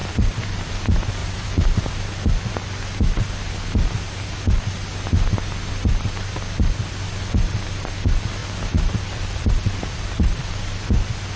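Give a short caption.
A dog's heartbeat.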